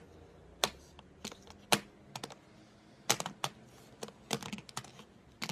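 A run of short, sharp clicks and taps at an irregular pace, about three a second.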